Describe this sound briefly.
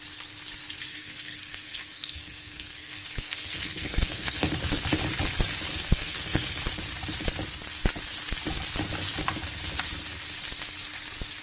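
Minced garlic sizzling in hot oil in a pan, stirred with a wooden spoon that knocks and scrapes against the pan.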